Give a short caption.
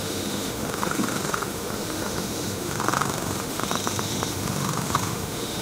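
Calico cat purring steadily as its head is stroked.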